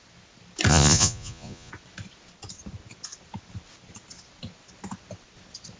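A quick cluster of computer mouse clicks about half a second in, then faint scattered ticks over near silence.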